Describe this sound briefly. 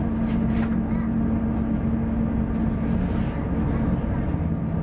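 Airbus A350-1000 cabin noise with its Rolls-Royce Trent XWB engine at ground idle, heard from inside at the window seat: a steady rumble under a constant low hum.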